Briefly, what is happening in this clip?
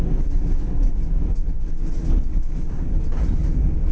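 Inside a Zhong Tong LCK6107H coach on the move: a steady low engine and road drone.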